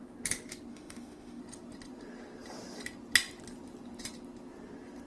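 A few sharp metallic clicks and ticks of small hardware being handled: a ground screw and its metal clamp piece being fitted at a dishwasher's electrical connection. The two loudest clicks come about half a second in and a little after three seconds. A low steady hum runs underneath.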